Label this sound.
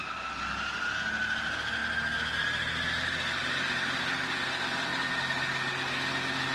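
disc mower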